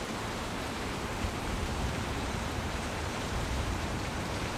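Heavy downpour: rain falling steadily on wet pavement, an even rushing hiss.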